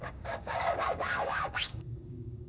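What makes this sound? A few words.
key scratching car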